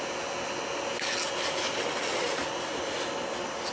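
Small 3D printer cooling fan running steadily with a faint hum, with one sharp click about a second in and a few light handling clicks after it.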